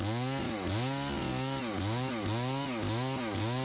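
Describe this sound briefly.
Chainsaw ripping lengthwise down through a large standing trunk section.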